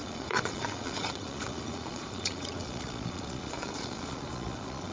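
Steady seaside background of water and wind, with one sharp knock about half a second in and a few faint clicks after it.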